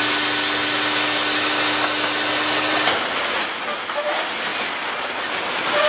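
Passenger rail car crashing into another train in a crash test. A steady horn-like tone of several pitches sounds until it cuts off about two and a half seconds in. Then comes a long, noisy rumble and crunch as the car rides up over the train it struck.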